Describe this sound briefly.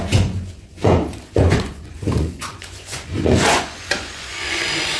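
Irregular knocks, thuds and short scrapes of floor-tiling work: large 60×60 floor tiles and a trowel being handled on a bed of tile adhesive.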